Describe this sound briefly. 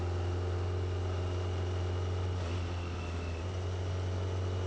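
BMW K1100LT's inline-four engine running steadily under way.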